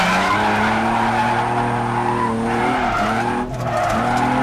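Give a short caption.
Drift car heard from inside the cabin, sliding: the engine revs up and drops back again and again as the throttle is worked, over a continuous squeal of the rear tyres.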